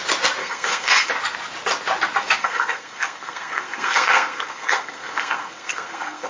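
Handling noise from a silicone ice cube tray being pushed back into its cardboard packaging: scattered rustles and clicks of card and rubbery silicone, with one sharp knock about a second in.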